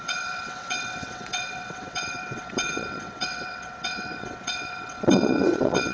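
Locomotive bell on vintage CP Rail ALCO diesel 4563, ringing steadily at about one and a half strokes a second as the locomotive moves. About five seconds in, a loud burst of engine noise cuts in over the bell.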